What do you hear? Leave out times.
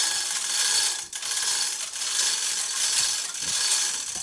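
Hand-operated chain hoist clattering and ratcheting as its hand chain is pulled hand over hand, lifting an engine clear of a car.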